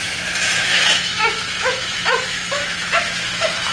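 Battery-operated TrackMaster toy train running down a plastic ramp onto floor track, its small motor humming and the wheels rattling on the track. About one and a half seconds in come six short high yelps, about half a second apart, louder than the train.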